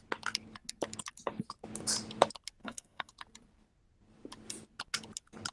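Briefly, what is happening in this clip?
Buttons on a handheld calculator being pressed: irregular runs of short clicks with brief pauses, as data values are keyed in.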